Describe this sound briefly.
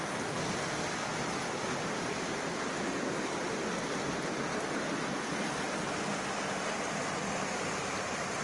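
Fast, turbulent water rushing along a narrow concrete irrigation channel, a loud steady rush.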